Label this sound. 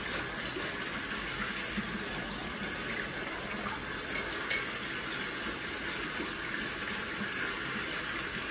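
water tap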